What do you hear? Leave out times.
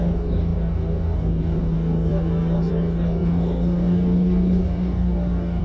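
Turbocharged 2JZ-GTE straight-six of a 1996 Lexus SC300, heard from inside the cabin, running at steady cruising revs.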